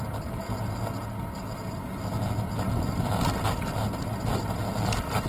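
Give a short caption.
Steady low road rumble and wind noise from a bicycle rolling along a city street, picked up through a handlebar-mounted action camera.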